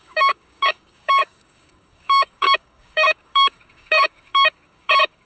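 Quasar F3 metal detector giving short, repeated target beeps, about two a second in pairs as the 22 kHz coil swings back and forth. The beeps are its response to a copper coin buried 25 cm deep, read as target ID 84.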